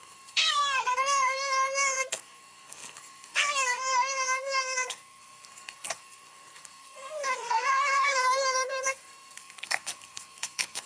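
Domestic cat giving long, drawn-out wavering yowls, three of them about two seconds each with pauses between. A few sharp clicks come near the end.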